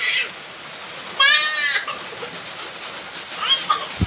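A high-pitched, tremulous bleating animal call, once about one and a half seconds in, with a shorter, fainter call near the end.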